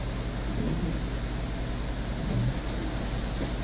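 Steady hiss and low hum of room tone picked up through the microphone, with no speech.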